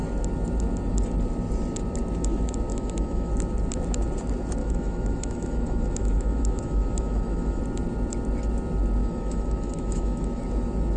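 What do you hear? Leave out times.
Cabin noise of an Airbus A320neo taxiing: a steady engine hum and deep rumble with a few constant tones. Small clicks and rattles are scattered through it.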